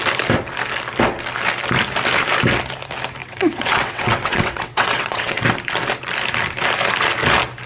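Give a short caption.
Plastic zip-top freezer bag crinkling and rustling in quick irregular crackles as hands pull it open and press its zipper shut, the filled bag shifting under the fingers.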